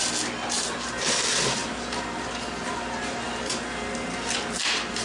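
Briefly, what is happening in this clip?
Corrugated cardboard being picked at with an awl and its top layer torn and peeled away.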